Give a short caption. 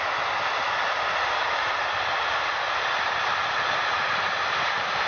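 Freight train of container flat wagons rolling past: steady rolling noise of steel wheels on rails.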